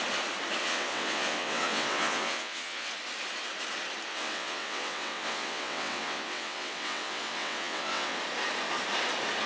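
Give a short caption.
Covered hopper cars of a CSX freight train rolling past at close range: a steady rush of steel wheels on the rails, with a few faint brief high squeaks.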